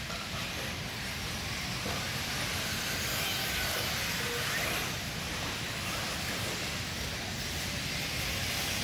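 Nitro-powered 1/8-scale RC truggies racing around a dirt track, their small two-stroke glow engines blending into a steady, hissing high-pitched din.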